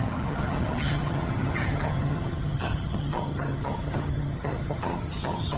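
Meat cleavers chopping beef on wooden stump chopping blocks: two butchers' irregular chops, about two to three a second, over a steady low hum.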